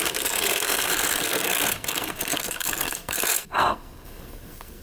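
Dean and Bean circular sock machine being hand-cranked through one final round, its latch needles clattering quickly in the turning cylinder as the knitting is cast off and the finished sock drops free. The clatter stops about three and a half seconds in, leaving only quieter handling sounds.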